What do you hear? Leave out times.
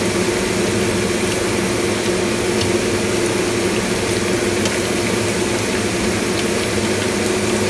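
Battered pork chops deep-frying in hot oil in a wok, a steady bubbling sizzle over a steady hum.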